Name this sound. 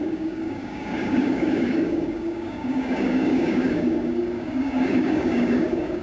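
train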